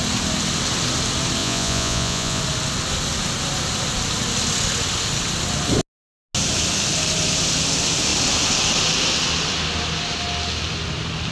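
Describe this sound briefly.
Heavy tropical downpour with traffic passing through it: steady rain hiss mixed with car and motorbike engines and tyres on the flooded road.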